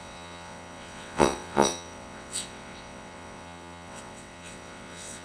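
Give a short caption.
A fork clinking against a dish: one light clink.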